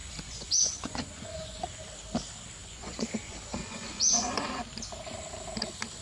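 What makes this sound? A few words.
bird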